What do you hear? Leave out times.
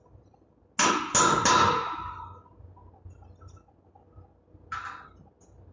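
Claw hammer striking a steel tube frame.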